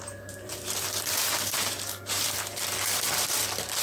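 Plastic courier mailer crinkling and rustling under a hand, quiet at first, then several short rustles from about a second in.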